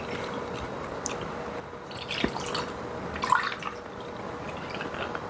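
Soju poured from a glass bottle into a shot glass, then tipped over ice in a tall glass, with a few short glassy knocks about two and a half and three and a half seconds in.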